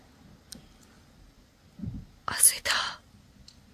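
A person whispering a brief phrase about two and a half seconds in, over quiet room tone.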